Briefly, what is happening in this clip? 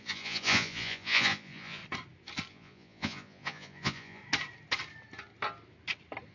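Dry palm fronds crackling and snapping as they burn under a boat's hull.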